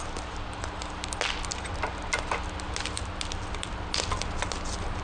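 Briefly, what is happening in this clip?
Wood fire in a small forge crackling, with many sharp pops over a steady hiss.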